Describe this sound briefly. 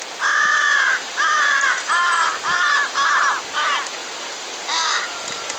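Crow cawing in the background: a series of about ten harsh calls.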